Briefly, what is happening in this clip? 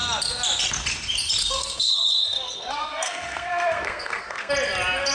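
Live basketball game in a gym: a basketball being dribbled on the hardwood court, with sneakers squeaking on the floor and players calling out to one another.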